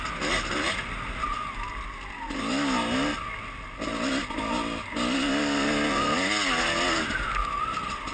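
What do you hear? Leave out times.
Dirt bike engine revving up and down again and again as it is ridden along a trail.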